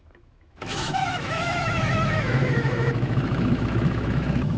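1987 Evinrude 8 hp two-stroke outboard catching about a second in, revving briefly, then settling to a steady run now that its fuel line has been primed with the bulb.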